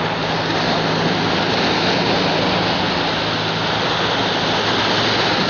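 Sea surf washing in and breaking against shoreline rocks, a steady rush that swells about one and a half seconds in and again near the end.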